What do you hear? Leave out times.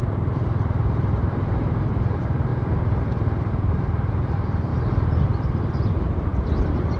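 Steady low drone of a vehicle engine running at an even cruising speed, mixed with road noise as it travels along a street.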